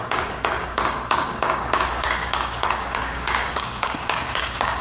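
Sharp, evenly spaced clicks, about three a second, over a steady low hum and faint hiss; they stop shortly before the end.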